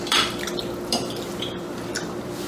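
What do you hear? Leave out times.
Metal forks clinking and scraping on dinner plates as two people eat pasta.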